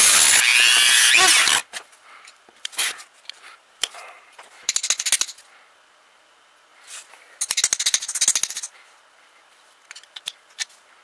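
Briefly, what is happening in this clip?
Dremel 3000 rotary tool with a cutoff wheel running at high speed and cutting, in several passes.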